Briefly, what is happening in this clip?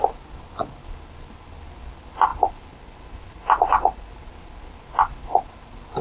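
Computer mouse clicks and keyboard key presses.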